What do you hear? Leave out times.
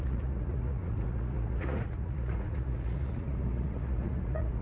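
Fishing boat's engine running with a steady low hum under wind noise on the microphone and the sea.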